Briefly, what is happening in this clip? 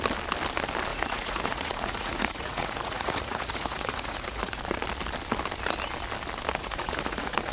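Steady rain falling on an umbrella held overhead: a dense, even patter of many small drop ticks on the canopy, with no break.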